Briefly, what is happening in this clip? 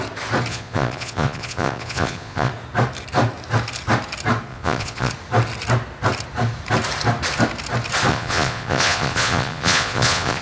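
Steam locomotive hauling a passenger train.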